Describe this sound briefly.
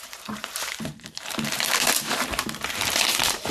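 Hands squeezing and pulling apart a lump of floam, slime packed with foam beads, the beads crackling and crunching in irregular bursts with a few sharper pops.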